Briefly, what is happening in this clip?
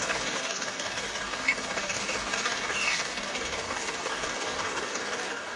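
Tractor diesel engine running with a steady, dense clatter under load.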